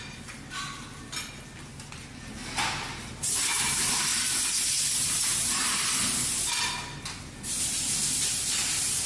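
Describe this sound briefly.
Metal PVC molds clinking as they are handled, with long stretches of loud hissing.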